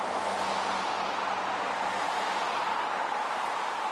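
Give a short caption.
A motor vehicle driving past on the street.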